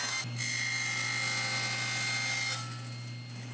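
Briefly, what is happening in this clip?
Table saw running and cutting through a clear plastic sheet to take off a small square, with a steady hum and a high whine.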